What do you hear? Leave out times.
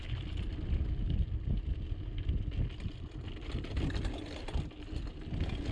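Btwin Rockrider ST 540S hardtail mountain bike ridden fast down a rough dirt trail: a steady rumble of tyres over ground and roots, with frequent rattling and clanking from the bike.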